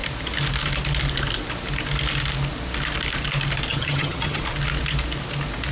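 Typing on a computer keyboard: a quick, irregular run of key clicks, over a faint low hum.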